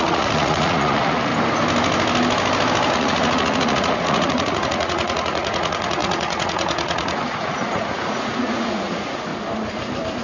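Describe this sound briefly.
Tractor engines running at shifting speeds, loud throughout, with a rapid rattling firing beat. The sound changes abruptly several times.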